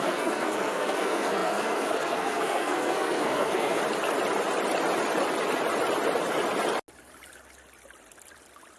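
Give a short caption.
Stream water rushing over rocks in a steady, even rush.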